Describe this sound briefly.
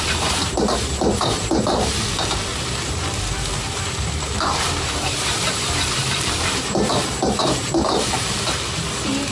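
Metal ladle scraping and knocking against a wok as fried rice is stirred and turned, in clusters of quick strokes several times, over the steady sizzle of the rice frying.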